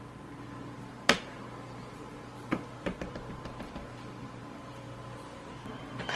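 A spatula scraping sticky nut butter into a plastic food processor bowl, with a few sharp knocks against the bowl, the loudest about a second in, and a louder rising rustle that cuts off suddenly at the end. A steady low hum runs underneath.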